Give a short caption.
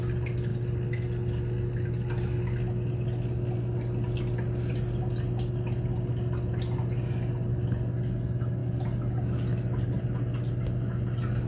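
Reef aquarium equipment running: a steady low pump hum, with water trickling and dripping.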